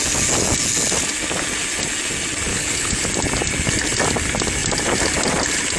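Mountain bike rolling over a gravel road: tyres crunching on loose stones, with scattered rattling clicks from the bike, picked up by a handlebar-mounted camera.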